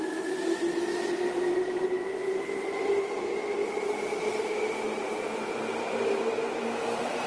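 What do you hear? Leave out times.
Seibu 2000 series electric train accelerating away from a station platform.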